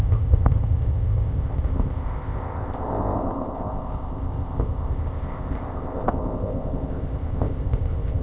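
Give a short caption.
Car driving: a steady low rumble of engine and road noise, with scattered faint clicks.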